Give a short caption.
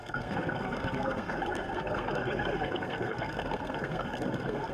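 Scuba diver breathing through a regulator underwater.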